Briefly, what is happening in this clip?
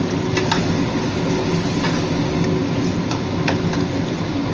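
Wooden spatula stirring chicken in coconut milk in a nonstick wok, with a few light clicks and taps against the pan, over a steady hum.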